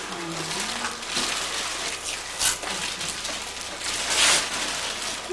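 Wrapping paper rustling and crinkling a few times as a present is unwrapped, with faint voices behind it.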